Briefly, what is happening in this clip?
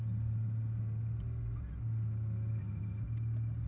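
A loader's diesel engine running steadily, heard from the operator's seat as the machine moves in on a junked van.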